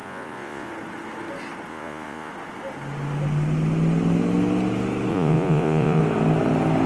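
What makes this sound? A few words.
vehicle engine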